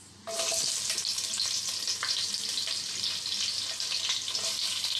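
Sliced onions sizzling as they drop into hot ghee, starting suddenly about half a second in and hissing steadily while a wooden spatula stirs them through the fat.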